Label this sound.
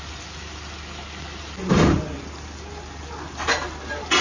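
spatula stirring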